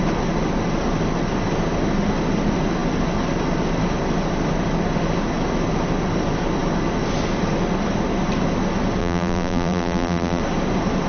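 Mercedes O405N city bus's diesel engine idling steadily while the bus stands at a red light, heard from the driver's cab.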